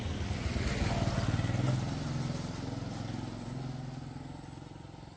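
A motor vehicle engine running, coming in suddenly, loudest about one to two seconds in, then fading steadily as it moves away.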